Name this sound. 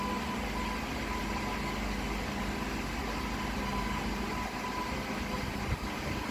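machine hum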